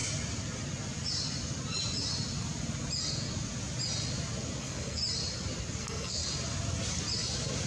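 A small bird chirping over and over, short high falling chirps about once a second, over a steady low rumble.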